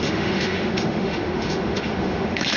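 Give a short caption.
Scissors snipping fabric in a few faint clicks over a low room hum.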